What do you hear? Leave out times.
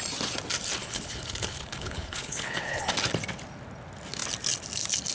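A knife shaving thin curls off split firewood and scraping and peeling stringy bark from a log. It comes in bursts of short rasping, crackling strokes.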